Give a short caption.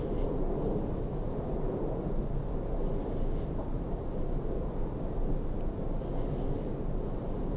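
Wind buffeting an outdoor microphone: a steady low rumble.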